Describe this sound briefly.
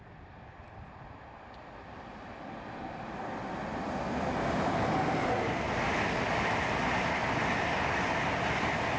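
Express passenger train passing at speed.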